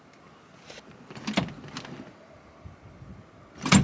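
Handling noises inside a car's cabin: a few faint knocks and rustles around the middle, then one sharp knock just before the end.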